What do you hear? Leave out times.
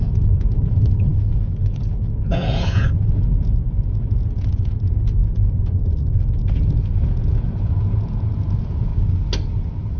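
Steady low rumble of a moving car heard from inside the cabin, tyre and engine noise on a wet road.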